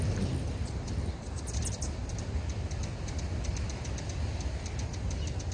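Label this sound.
hummingbird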